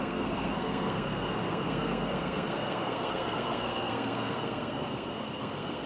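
V/Line diesel-electric locomotive and its passenger train at close range, the engine running with a dense rail noise. A steady high-pitched tone runs over it, and the whole sound eases off slightly near the end.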